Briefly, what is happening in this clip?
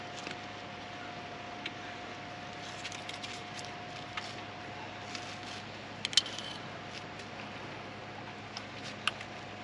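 A steady machine hum with one constant tone, broken by a few sharp clicks and scrapes of tackle and a fish being handled on rocks.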